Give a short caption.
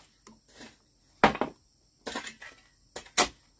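A steel shovel digging and scooping dry dirt into a wheelbarrow.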